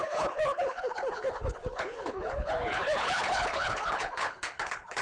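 Men laughing hard together in loud, rapid, broken bursts of laughter.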